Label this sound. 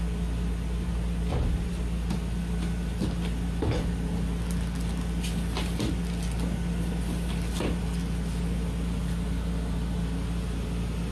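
suitcase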